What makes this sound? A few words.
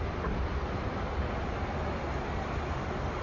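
background rumble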